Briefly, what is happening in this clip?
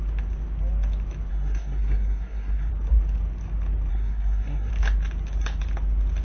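A small plastic sachet of paper gift tags being opened and the tags handled.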